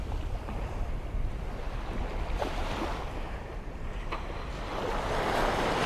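Small waves breaking and washing up a sandy shore, with wind buffeting the microphone as a low rumble. A few light clicks sound over it, one sharp click a little past five and a half seconds in.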